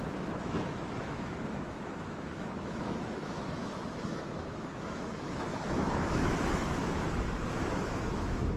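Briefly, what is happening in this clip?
Ocean surf washing over and around shoreline rocks.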